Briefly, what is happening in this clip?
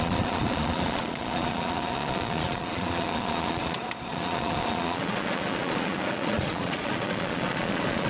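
Semi-automatic rotary tube filling and sealing machine running, with repeated short knocks from its pneumatic cylinders and indexing turntable over a steady mechanical noise.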